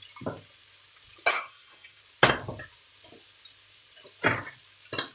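Stainless steel saucepan and kitchen utensils clinking and knocking on a stovetop: about half a dozen separate sharp clinks, spaced a second or so apart.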